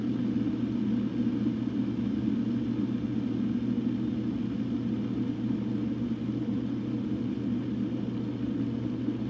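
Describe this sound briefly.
Hamilton Beach 40880 stainless-steel electric kettle heating water.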